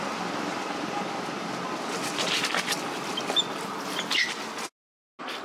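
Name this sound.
outdoor ambience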